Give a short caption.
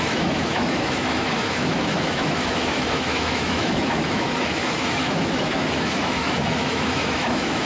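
Hexagonal wire mesh (gabion) weaving machine running, a loud, steady metallic clattering rattle as it twists and weaves wire into mesh.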